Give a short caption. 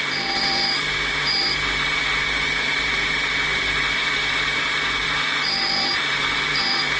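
Tool-and-cutter grinder running with a steady whine while a high-speed-steel tool bit is passed against its cup wheel to grind the top rake.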